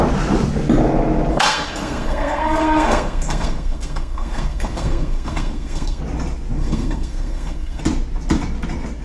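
Clicks and knocks of a brass doorknob and mortise lock hardware being handled and turned, the sharpest about one and a half seconds in. Right after it comes a drawn-out pitched creak of about a second and a half, then only small scattered ticks over a low steady hum.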